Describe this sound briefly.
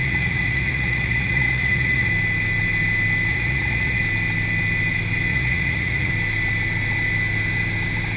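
Helicopter engine and rotor running steadily in flight, heard inside the cabin: a constant low drone with a high, steady whine over it.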